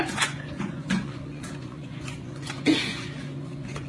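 Wrapping paper crinkling and small cardboard gift boxes being handled and opened, with a few light taps and crackles.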